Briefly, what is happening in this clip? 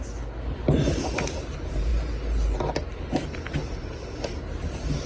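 Small clicks and scrapes of hands working a suction-cup opening tool at the edge of an iPhone 13's screen.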